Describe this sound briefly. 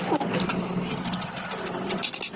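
A cat meowing softly several times in short calls.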